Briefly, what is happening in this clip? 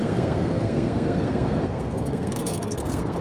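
A steady rush of flowing river water.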